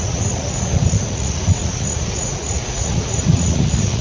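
Crickets trilling steadily in a high, evenly pulsing tone, over a faint low rumble.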